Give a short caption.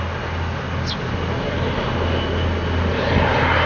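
Distant 3TE10M diesel locomotive with its 10D100 two-stroke opposed-piston diesel engines working under load, hauling a freight train: a steady low drone that grows gradually louder.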